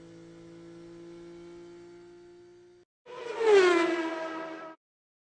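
Racing car engine droning at a steady pitch for about three seconds. After a brief break comes a loud racing car fly-by whose pitch drops as it passes, which cuts off suddenly.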